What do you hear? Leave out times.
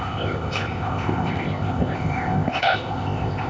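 Geese honking: several short calls.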